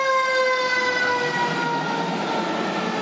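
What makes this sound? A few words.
fire engine siren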